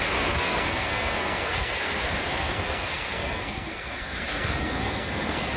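Small sea waves breaking and washing up on a sandy beach, with wind buffeting the microphone.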